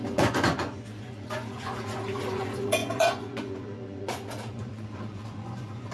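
Dishes and cutlery clinking and clattering in a kitchen sink as they are washed by hand, with the loudest clatters about half a second in and about three seconds in.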